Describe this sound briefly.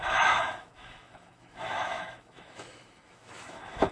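Two heavy, breathy puffs of breath.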